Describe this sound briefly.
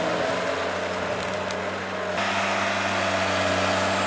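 Cat 584 forwarder running as it drives loaded with logs: a steady machine drone with held whining tones and a mechanical rattle from its tracked bogie wheels.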